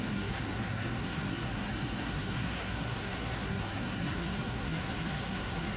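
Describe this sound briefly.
Eurotech 730-SLY CNC turning center running under power: a steady mechanical hum with several steady tones.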